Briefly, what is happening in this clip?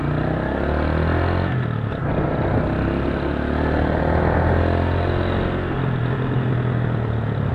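Motorcycle engine under way, its note repeatedly climbing under throttle, dropping at each gear change and holding steady while cruising, over a steady rushing noise from riding.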